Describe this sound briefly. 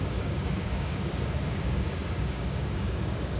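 Steady rushing air noise with a heavy low rumble.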